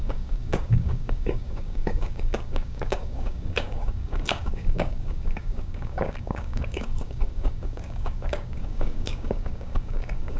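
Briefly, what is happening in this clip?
Close-miked eating of a glazed doughnut: bites and chewing, with many small sharp crackles and mouth clicks.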